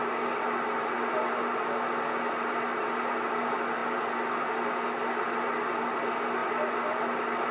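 Cobra CB radio receiver putting out open-channel static: a steady rush of hiss through its speaker with a low steady hum underneath.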